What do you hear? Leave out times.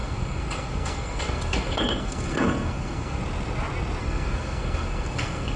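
Hammer blows on a steel Kenter joining shackle in an anchor chain, metal striking metal as the shackle is worked apart. There are two blows early.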